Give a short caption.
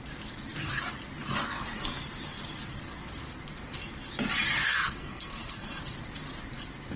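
Wooden spatula stirring washed basmati rice and vegetables in a pot as the rice is briefly fried in the masala.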